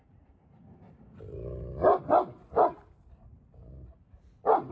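Large Kangal-type shepherd dog barking: three barks in quick succession about two seconds in, then two more near the end.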